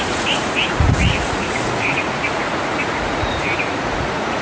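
A bird calling in short, repeated high notes, about seven of them over the first four seconds, over a steady outdoor hiss. A single low thump comes about a second in.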